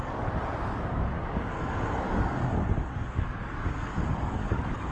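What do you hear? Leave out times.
Wind buffeting the microphone and road noise from riding a Dualtron electric scooter at speed through city traffic, a steady rushing rumble, with short faint high beeps now and then.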